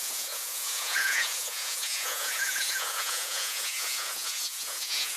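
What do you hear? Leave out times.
Compressed-air blow gun hissing steadily as it blows lacquer thinner off a freshly cleaned Briggs & Stratton engine block; the hiss cuts in suddenly and flutters slightly as the jet moves over the block.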